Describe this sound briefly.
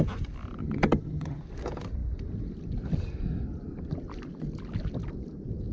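Wind buffeting the microphone and water slapping against a plastic kayak hull.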